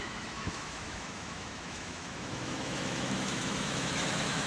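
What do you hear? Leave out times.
Wind rumbling on the microphone.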